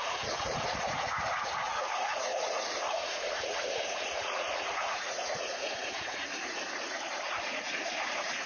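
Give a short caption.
Garden hose spray gun jetting cold water onto raw wool locks in a plastic colander standing in a pan of water, a steady hiss and splash as the grease is rinsed out of the fleece.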